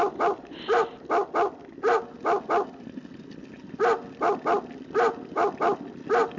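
A dog barking in quick runs of three, about three barks a second, with a pause of about a second near the middle.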